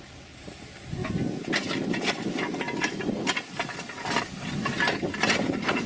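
Lumps of coal clattering and scraping in a steam locomotive's coal tender as they are moved about, in irregular knocks starting about half a second in, over a faint steady steam hiss.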